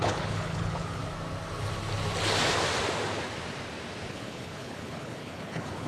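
Sea surf: the wash of waves, with one wave swelling up and washing in about two seconds in, over a low steady hum.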